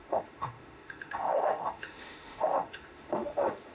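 Scattered light clicks and knocks of metal tools being handled at a fly-tying vise, about six of them spread over a few seconds, with a short rubbing clatter about one and a half seconds in.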